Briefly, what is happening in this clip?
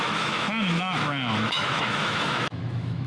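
Oxy-acetylene cutting torch hissing as it blows a hole through steel plate.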